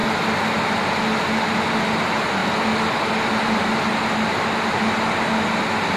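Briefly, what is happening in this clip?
Spinning frames in a spinning mill running, with rows of spindles turning yarn bobbins: a loud, unbroken machine din with a steady low hum and a faint high whine.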